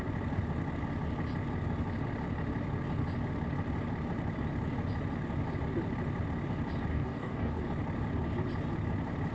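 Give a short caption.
A Caterpillar C13 diesel engine in an MCI D4500CL coach, heard from inside the bus, running at steady revs with an even drone.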